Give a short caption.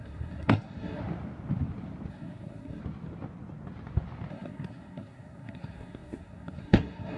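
Aerial fireworks display.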